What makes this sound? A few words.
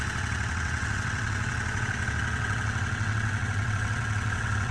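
vehicle engine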